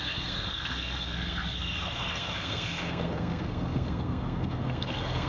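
Boat engine idling steadily, a low hum, with wind noise on the microphone.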